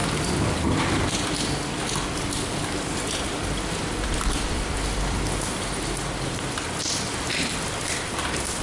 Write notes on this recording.
Rain field recording made in the morning during the COVID-19 lockdown. Recorded using a Zoom H2. Raw field recording, no edition.